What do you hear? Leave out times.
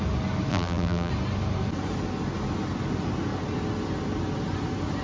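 Steady mechanical drone with a low hum from a bakery's rotating-deck bread oven and its machinery.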